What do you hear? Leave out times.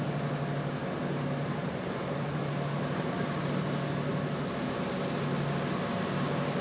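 Steady low drone of a large fishing boat's engines as it motors in through the inlet, with a constant outdoor background hiss.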